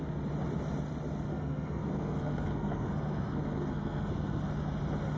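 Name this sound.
tractor engine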